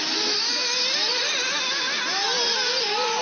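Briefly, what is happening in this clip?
A pack of nitro-powered RC buggies racing, many small glow-fuel engines whining at once, each pitch rising and falling as the cars rev and brake around the track.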